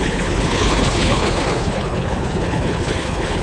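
Steady rushing noise of wind buffeting the microphone together with moving water.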